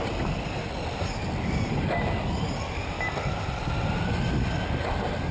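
Electric 1/8-scale RC buggies racing on the track, their motors whining up and down in pitch over a steady background rush, with a few sharp knocks.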